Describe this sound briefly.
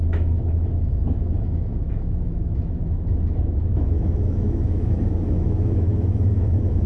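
Running sound inside a JR West 103 series electric train, heard from within its motor car MoHa 102: a steady low rumble and hum of the train under way, with a few short clicks along the way.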